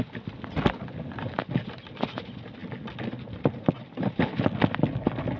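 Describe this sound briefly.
Irregular knocks and scuffs of walking on a concrete sidewalk, mixed with the bumps of the carried microphone being jostled.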